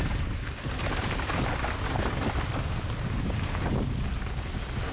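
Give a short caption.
Wind buffeting the microphone of a GoPro on a downhill mountain bike at speed, with tyres crunching over loose dirt and gravel and many small rattling clicks from the bike.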